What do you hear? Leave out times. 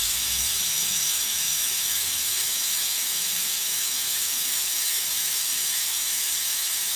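High-speed dental drill with a diamond burr running with a steady hiss and a faint high whine as it cuts through a canary's metal leg band.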